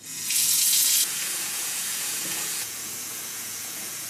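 Water running from a bathtub tap as it is turned on: a louder gush for about a second, then a steady flow.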